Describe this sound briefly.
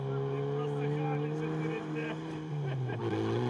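Engine of an off-road-modified ZAZ Zaporozhets revving hard under load on a sandy course. The pitch climbs, drops away and climbs again several times as the throttle is lifted and reapplied.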